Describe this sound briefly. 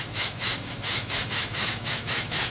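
Aerosol spray-on bronzer can (Bairly Sheer) sprayed in rapid light pulses.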